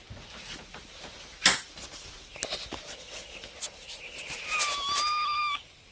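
A kitten gives one drawn-out meow about four and a half seconds in, lasting about a second and cutting off sharply, after a few faint knocks.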